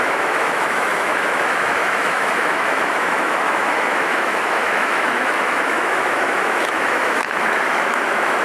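Steady rushing of a rocky mountain stream cascading down a series of small waterfalls. Two short knocks near the end.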